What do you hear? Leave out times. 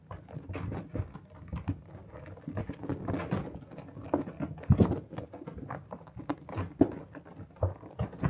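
Kitten pawing and clambering on a felt cat cave.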